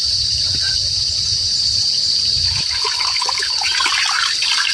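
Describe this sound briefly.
Spring water trickling out between rocks.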